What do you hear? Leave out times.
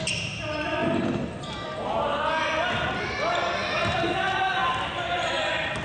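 Basketball being dribbled on an indoor gym floor, the repeated bounces echoing in the large hall, over the shouts and chatter of players and spectators.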